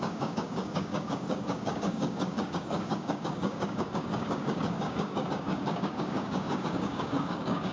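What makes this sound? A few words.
steam locomotive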